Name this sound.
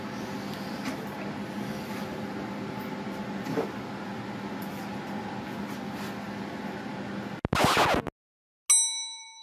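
arc welder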